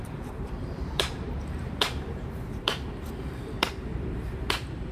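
Footsteps of someone walking, a sharp click about once a second in an even rhythm, over a low steady rumble.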